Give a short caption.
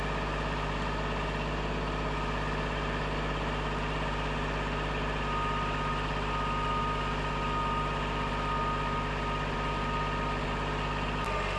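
Kubota compact tractor's diesel engine running steadily.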